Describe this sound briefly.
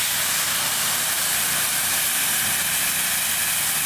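Pressure washer jet hissing loudly as it blasts a concrete sidewalk, over the machine's steady low hum.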